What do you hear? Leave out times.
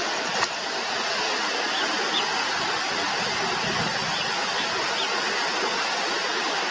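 Steady rush of a tall plunge waterfall, water falling and splashing continuously.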